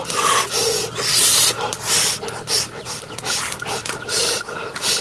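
Heavy rhythmic breathing close to the microphone, a breathy hiss about every half second.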